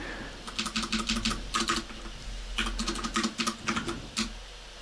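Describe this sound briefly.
Typing on a computer keyboard.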